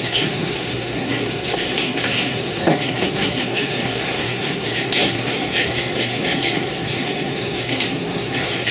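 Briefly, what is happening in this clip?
Hands squishing and kneading a moist mixture of flaked gar fish and breadcrumbs in a plastic bowl: a steady soft crackle and squelch, over a faint steady hum.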